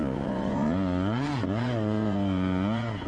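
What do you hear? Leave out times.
Off-road dirt bike engine revving up and down over and over as the throttle is worked on and off.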